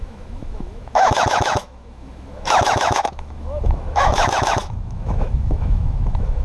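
Three short full-auto bursts from an airsoft rifle, each about half a second of rapid shots, about a second and a half apart.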